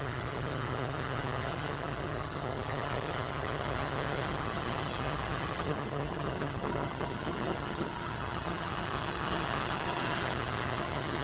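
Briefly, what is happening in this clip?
River ferry's engine running with a steady low hum, under a continuous rushing noise.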